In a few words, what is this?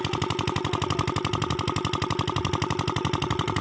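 water pump engine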